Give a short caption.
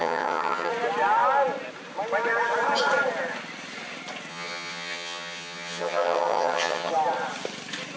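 People's voices calling out and talking at a rocket launch site, in three bursts.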